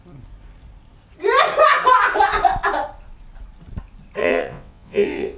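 Water pouring from a stainless steel kettle into a pot of cut potatoes, with voices and laughter over it.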